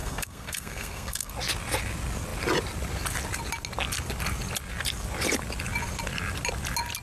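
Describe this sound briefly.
A person chewing and biting food close to the microphone, with many sharp, irregular mouth clicks and smacks over a steady low rumble.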